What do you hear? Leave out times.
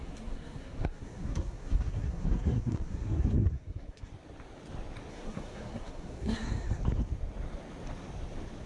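Wind buffeting a GoPro's microphone: a loud, uneven, gusting rumble with a hiss above it, and a few scattered sharp clicks.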